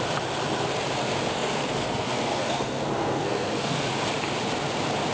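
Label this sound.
waterfall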